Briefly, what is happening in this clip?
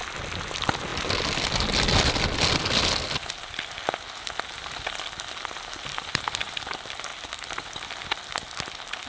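Thick-cut bacon and eggs sizzling in an iron frying pan over a campfire.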